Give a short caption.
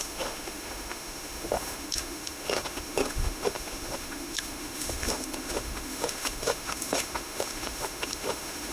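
Close-miked eating by hand: chewing and mouth clicks as a woman eats curried pork and rice, with small clicks scattered throughout.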